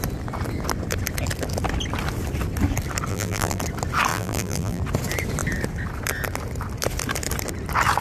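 Sulphur-crested cockatoos cracking seeds with their beaks as they feed from a tub of seed mix: a steady run of small sharp cracks and clicks, with one louder short sound about four seconds in.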